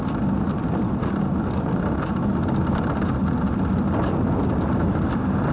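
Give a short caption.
Steady low rumble of tyre and wind noise inside a velomobile's shell while riding on asphalt.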